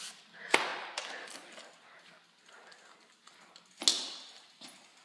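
Bicycle rattling as it is ridden over a concrete floor: two sharp knocks, about half a second in and about three and a half seconds in, with light clicking and rattling between.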